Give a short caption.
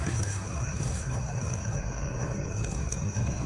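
Crickets chirping steadily in a continuous high, finely pulsing trill.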